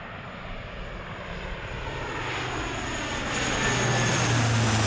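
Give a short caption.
Lockheed C-130J Hercules' four turboprop engines passing low overhead on landing approach.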